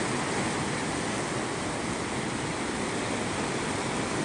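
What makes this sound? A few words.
ocean waves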